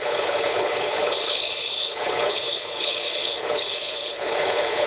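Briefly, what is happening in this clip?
Homemade belt-driven wood lathe running steadily while a hand-held tool rubs and scrapes against the spinning wooden workpiece, giving a dry rasping noise.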